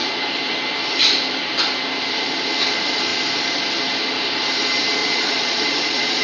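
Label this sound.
metal tools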